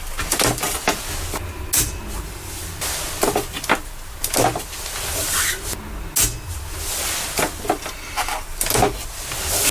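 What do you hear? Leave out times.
About a dozen sharp clicks from a household consumer unit's RCD tripping off and its switch being pushed back on by hand, over and over during an RCD trip test.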